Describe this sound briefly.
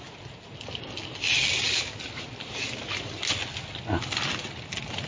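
Footsteps and rustling in soft mud and dry palm fronds.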